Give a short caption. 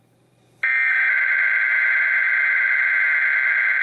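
Emergency Alert System SAME data tones of a Required Weekly Test: two long, loud screeching header bursts.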